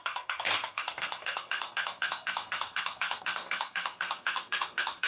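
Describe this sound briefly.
Homemade pop-pop boat's aluminium-tube boiler popping in rapid, even pulses as the water in it boils, heated by a small cube of firelighter.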